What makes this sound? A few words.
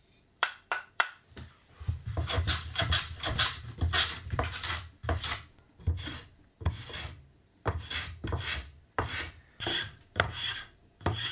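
hand plane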